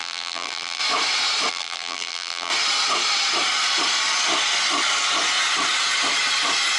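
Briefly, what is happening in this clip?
Railway coaches rolling past with a regular clickety-clack of wheels over rail joints.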